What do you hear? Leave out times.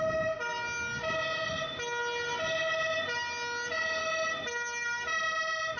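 German two-tone emergency-vehicle sirens (Martinshorn) on a fire engine and a THW rescue truck pulling up, sounding a steady high-low alternation.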